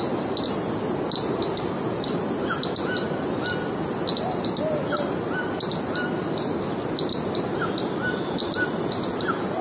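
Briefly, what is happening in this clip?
Forest birds calling.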